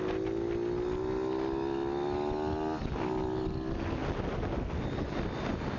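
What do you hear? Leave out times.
YCF SP2 160 pit bike's single-cylinder engine running hard on the throttle, heard from on board over heavy wind rush on the microphone.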